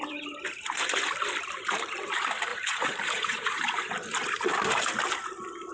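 Water splashing and sloshing as a hand-hauled net full of live fish is worked and lifted in shallow water, with irregular sharp splashes, the loudest about four and a half seconds in.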